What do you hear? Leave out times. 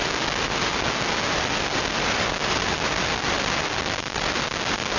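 Crackling hiss of static on the analog FPV video link's audio channel, swelling and fading irregularly with no steady tone.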